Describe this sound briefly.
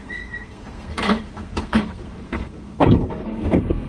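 Someone getting into a parked car.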